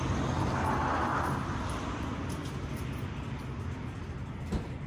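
Ford Mustang GT350's 5.2-litre flat-plane-crank V8, freshly cold-started, idling steadily through catless longtube headers, a 3-inch H-pipe and stock active mufflers with the valves closed. A brief swell of hissy noise comes about a second in, and a single click near the end.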